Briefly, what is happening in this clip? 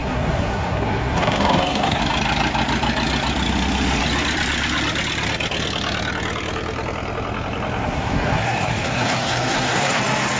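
Vintage pre-war cars driving past one after another.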